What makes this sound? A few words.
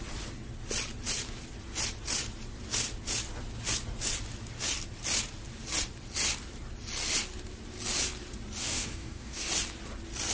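fabric rubbing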